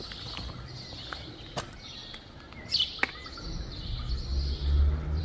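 Birds chirping over the walker's footsteps on paving, with a low rumble coming in about two-thirds of the way through.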